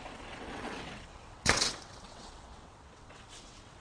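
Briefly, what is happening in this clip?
Focus SAM mountain bike rolling over a dirt trail, tyres crunching.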